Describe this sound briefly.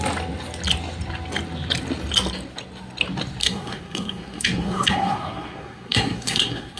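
Close-up crunching of crispy fried chicken being bitten and chewed.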